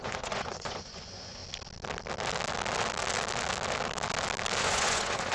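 Wind rushing over the microphone at a cable car gondola's window: a steady noise that grows louder about two seconds in and falls back just before the end.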